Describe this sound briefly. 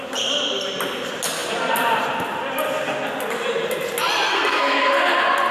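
Table tennis ball clicking off paddles and table a few times, over people talking in the background.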